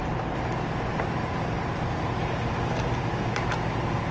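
Steady low workshop hum with a few faint metal clicks, about a second in and twice near three and a half seconds, as a brass refrigeration service valve and small wrench are handled on a compressor head.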